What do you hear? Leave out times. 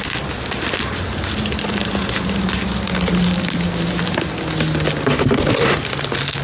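Blocks of gym chalk (magnesium carbonate) being crushed and crumbled between the fingers: irregular crunches and crackles of breaking chalk, with crumbs falling back onto the heap.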